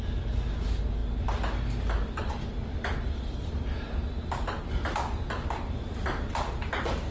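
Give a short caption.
Table tennis rally.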